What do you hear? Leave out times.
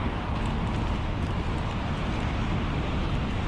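A car driving on a rain-soaked road, heard from inside the cabin: a steady hiss of tyres on wet pavement over a low road rumble.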